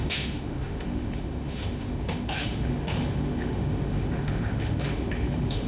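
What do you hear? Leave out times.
Steamed mud crab shell being cracked and picked apart with a metal cracker, with scattered clicks and clinks of metal on shell and plates over a low steady hum.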